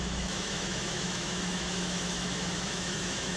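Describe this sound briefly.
Loud, steady engine-room noise of a large ship underway: the running Wärtsilä RT-flex82T seven-cylinder two-stroke main engine and the auxiliary machinery around it, a constant machinery roar with a steady droning hum over a low rumble.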